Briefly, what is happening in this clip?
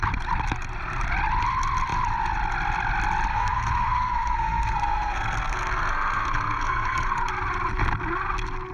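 RC monster truck driving fast over grass, heard from a camera mounted on the truck: a motor whine that rises and falls with speed over tyre and wind noise, with scattered knocks.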